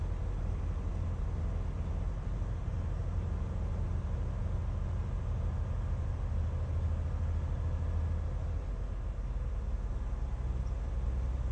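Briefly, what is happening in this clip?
Semi truck's engine and road noise heard from inside the cab while cruising at about 45 mph: a steady low rumble.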